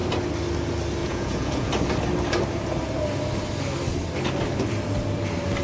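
Radio-controlled model trucks and excavator running: a steady mechanical hum with a thin higher motor whine joining about halfway, and a few scattered clicks.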